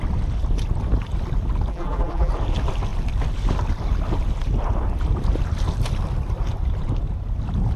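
Wind buffeting the microphone in a steady low rumble, over choppy lake water splashing as a double-bladed kayak paddle dips on alternate sides, roughly once a second.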